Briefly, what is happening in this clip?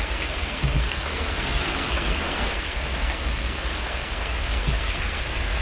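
Steady rushing of a nearby stream.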